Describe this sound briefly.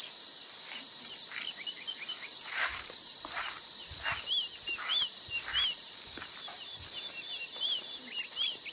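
Steady high-pitched insect chorus, a continuous trill, with occasional short chirps over it.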